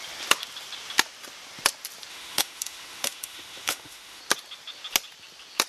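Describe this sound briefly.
A machete chopping a hard branch of firewood.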